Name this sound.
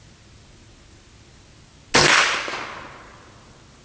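rifle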